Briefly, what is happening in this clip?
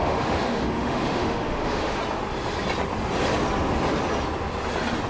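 Train cars rolling past at a steady speed, their wheels clicking over the rail joints in an even clickety-clack rhythm over a continuous rumble.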